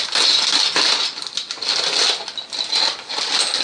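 A clear plastic bag of Lego pieces crinkling and rustling as it is handled and opened, with the small plastic pieces clicking against each other inside.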